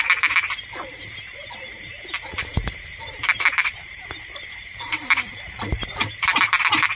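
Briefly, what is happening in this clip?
Frogs calling in three bursts of rapid croaking pulses, over a steady high trill of insects.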